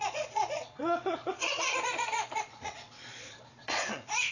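Baby laughing in quick repeated bursts, with a short pause about three seconds in before laughing again near the end.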